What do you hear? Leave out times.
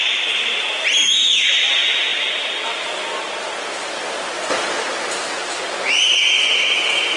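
Spectators' shrill whistles over crowd noise in a pool hall.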